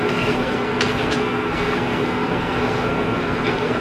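Chopsticks stirring instant noodles in a pan, with two light clicks about a second in, over a steady hum and hiss.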